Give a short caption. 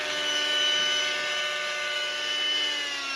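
Engine-powered radio-controlled model helicopter flying, its engine and rotor whine dipping and rising in pitch several times with the throttle.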